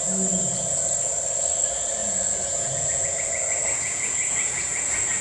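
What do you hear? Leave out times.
A continuous high, shrill insect chorus.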